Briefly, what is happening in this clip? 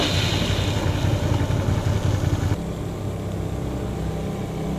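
Sport motorcycle engine running, with tyre hiss on wet pavement, during hard braking tests.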